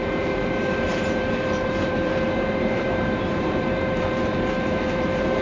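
The cruise ferry Silja Symphony's engines and machinery give off a steady drone as she gets under way: an unchanging hum with several steady tones over a low rumble.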